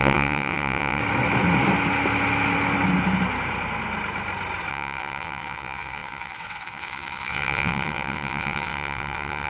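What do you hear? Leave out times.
Massey Ferguson 260 tractor's three-cylinder diesel engine labouring under a heavy load while dragging a loaded trolley through loose sand, pulling hard enough that its front wheels lift.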